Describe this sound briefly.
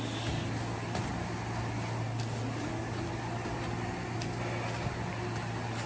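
Steady low hum of a running motor, with a few faint knocks.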